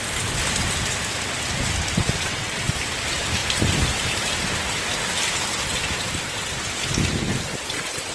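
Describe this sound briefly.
Heavy hurricane rain pouring down in a steady hiss, blown by strong wind. Now and then gusts buffet the microphone with a low rumble.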